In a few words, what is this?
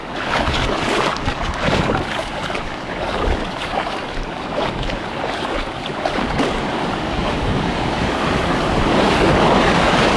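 river water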